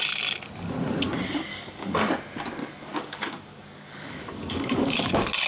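A glass mason jar being handled, with scattered light clinks and taps on the glass. There is a short hiss just after the start and again near the end.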